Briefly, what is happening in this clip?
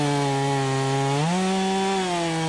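Two-stroke chainsaw cutting limbs of a dead white pine, its engine pitch rising and falling over and over as it revs into and eases off the cuts.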